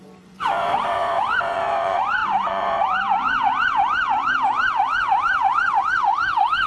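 Police car siren starting about half a second in, first a mix of steady tones and slow sweeps, then switching to a fast yelp that rises and falls about three times a second.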